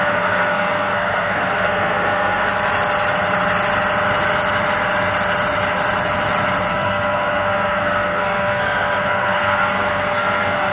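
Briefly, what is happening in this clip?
A steady mechanical hum with a constant mid-pitched whine that does not change.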